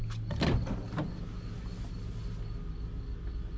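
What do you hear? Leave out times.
Vehicle doors shutting.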